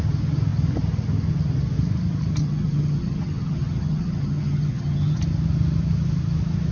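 Steady low background rumble with a thin, steady high tone above it and a few faint clicks.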